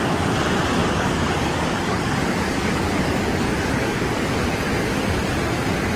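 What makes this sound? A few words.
creek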